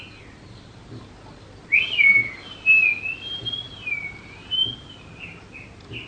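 A high whistle that wavers up and down for about three seconds, starting about one and a half seconds in, with a few short chirp-like notes before and after it.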